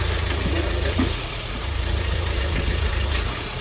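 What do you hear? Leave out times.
Small homemade tractor's engine running under the hydraulic load of a backhoe, swelling louder and easing off several times as the arm moves.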